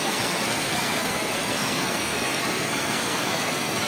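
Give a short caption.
A tall cascading waterfall, about 77 metres of tiered drops over rock ledges, rushing steadily without a break.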